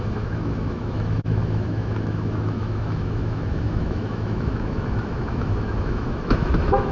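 Street ambience: a steady low hum, like a vehicle engine running nearby, with a couple of short, sharp sounds near the end.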